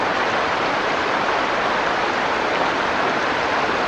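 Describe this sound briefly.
Mountain creek flowing: a steady, even rush of running water.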